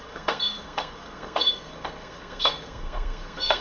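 Exilis radio-frequency skin-tightening handpiece in use, giving short high beeps about once a second with faint ticks between them.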